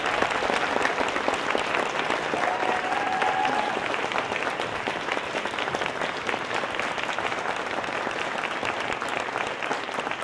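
Theatre audience applauding: many hands clapping in a dense, steady patter that begins to thin out near the end.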